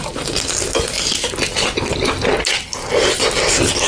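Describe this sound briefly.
Crunching and chewing of a crispy fried honey chicken drumstick: repeated bites into the crackling coating, with wet chewing between them.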